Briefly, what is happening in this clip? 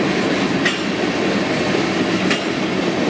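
CSX diesel freight locomotive's air horn sounding for a grade crossing in the long, long, short, long pattern.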